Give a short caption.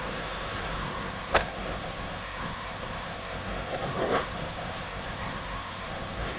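Steady camcorder hiss and faint hum in a quiet small room, with a few faint soft clicks and rustles.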